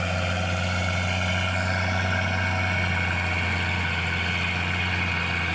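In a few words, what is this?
bulldozer engine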